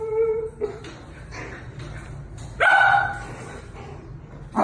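Small dog calling: a steady whine lasting about a second at the start, then a louder short bark about three seconds in, and another call rising near the end.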